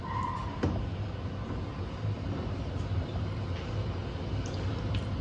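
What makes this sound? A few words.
frying pan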